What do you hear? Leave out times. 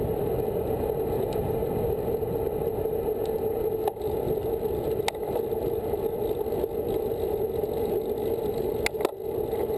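Steady rush of wind and tyre noise from a road bike riding on asphalt, picked up by a camera mounted on the aerobars.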